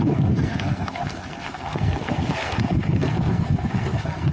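Muddy water sloshing and splashing around a person wading in shallow floodwater while hauling and handling a fishing net, with irregular slaps and swirls.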